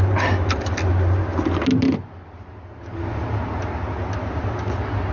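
Handling noise: a few light clicks and taps, then a sharp knock about two seconds in, followed by a steady faint hiss.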